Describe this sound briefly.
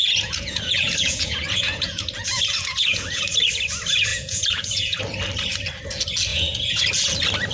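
A flock of budgerigars chattering and chirping all at once in a busy, unbroken din of warbling calls.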